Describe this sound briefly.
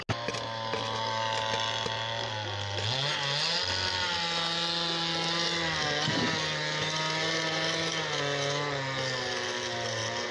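Stick welding inside a steel tractor sleeve: the arc crackles in short bursts that start and stop as the electrode strikes and goes out.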